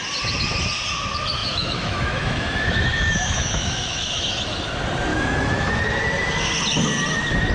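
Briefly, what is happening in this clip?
Indoor go-kart running flat out, heard from onboard: a steady motor note with a thin whine that rises and falls with speed, and short high bursts of tyre squeal several times as it corners.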